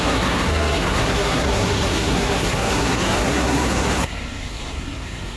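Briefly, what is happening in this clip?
Engine running steadily with a low throb under a broad rushing noise.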